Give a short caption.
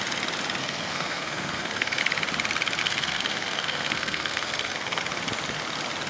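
Engines of motorised outrigger fishing boats running as the boats push out through breaking surf, over a steady hiss of waves.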